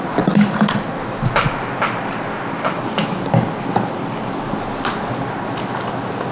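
A few faint, sharp clicks and ticks, a quick cluster in the first second and single ones spread out after, over a steady low hiss.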